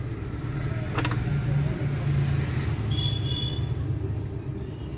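Steady low background rumble, with a few light clicks about a second in and a brief high tone about three seconds in.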